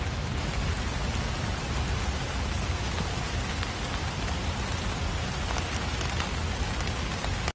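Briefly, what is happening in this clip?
Steady rain falling on wet ground, an even hiss of drops.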